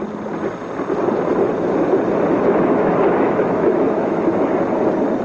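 Propeller aircraft engine noise: a steady rushing drone that swells about a second in and drops away just before the end.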